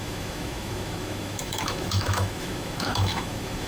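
A few faint computer keyboard keystrokes, in a small cluster around halfway and another shortly after three-quarters of the way through.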